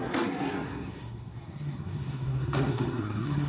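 Single-cylinder commuter motorcycle engine idling steadily, picking up slightly as it rolls in, with a sheet-metal gate clanking twice as it is pushed open.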